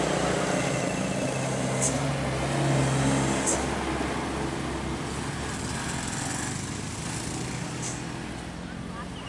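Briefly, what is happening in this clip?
Diesel engines of tour buses pulling round a tight bend at close range: a steady low drone.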